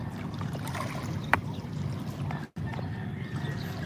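Calm sea lapping gently against shoreline rocks, a steady low wash of small waves. A single brief sharp click rises above it about one and a half seconds in, and the sound cuts out for an instant shortly after.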